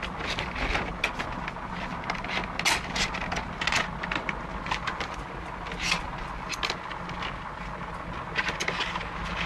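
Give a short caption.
Cardboard retail box and plastic packaging tray of an LG Magic Remote being handled and opened.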